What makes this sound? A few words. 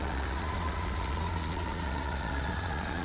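fire engine siren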